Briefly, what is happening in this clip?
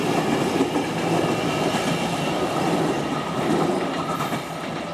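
JR Kyushu 813 series electric train pulling past.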